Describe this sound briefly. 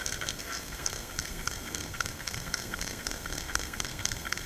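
Steady, fast, even ticking and scratching, picked up underwater while a fishing lure is towed through the water.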